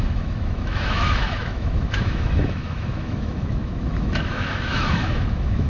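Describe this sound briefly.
Four-wheel-drive vehicle's engine running steadily in low gear, a continuous low rumble with scattered clicks and rattles and a few short hissy bursts.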